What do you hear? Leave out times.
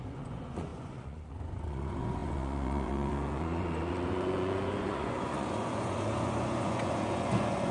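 Timberjack 225 cable skidder's diesel engine revving up and falling back again and again as the machine moves and turns.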